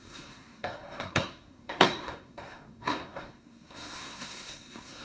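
Packaging being handled while a cardboard shipping box is unpacked: a few sharp knocks and taps, the loudest about two seconds in, then a steady rustling from about four seconds in.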